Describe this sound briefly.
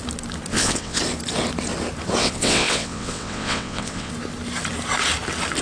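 Knife cutting and scraping through a small fish on a wooden cutting board as it is cleaned, making faint, irregular crunches, scrapes and taps.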